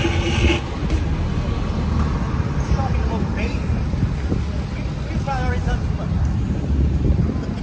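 Rumble of wind buffeting a microphone carried on a moving bike, with brief indistinct voices near the start and again about two-thirds of the way in.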